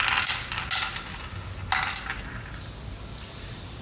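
Small 4.5 mm steel balls clinking against each other and a glass bowl as a hand picks one out: a few sharp metallic clicks within the first two seconds.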